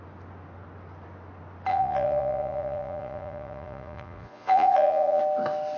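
Two-tone ding-dong doorbell rung twice, about three seconds apart, each time a higher note then a lower one ringing on and fading away.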